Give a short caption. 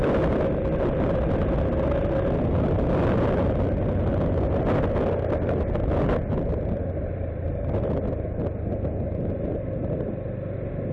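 Motorcycle being ridden along a road: a loud, steady rush of engine and wind noise on the microphone.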